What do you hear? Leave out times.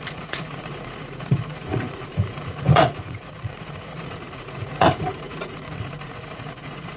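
Kitchen knife cutting cauliflower florets and knocking on a wooden cutting board: a handful of separate sharp knocks.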